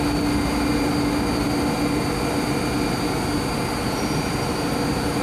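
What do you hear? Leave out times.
DB class 442 (Bombardier Talent 2) electric S-Bahn train standing at an underground platform, its equipment giving a steady hum over a rumbling background.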